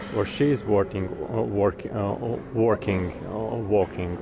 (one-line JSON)
{"title": "Columbus College of Arts & Design, walking two blocks south to get a sandwich - Old car dealership", "latitude": "39.96", "longitude": "-82.99", "altitude": "234", "timezone": "Europe/Berlin"}